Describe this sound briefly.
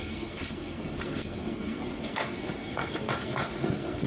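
Dry coconut coir being handled and mixed by hand in a plastic tub, with irregular crackling and rustling. Brief high chirps come and go.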